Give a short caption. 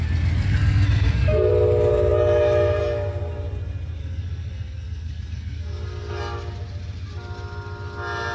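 Multi-note locomotive air horn sounding a series of long and short blasts over the low rumble of a passing train.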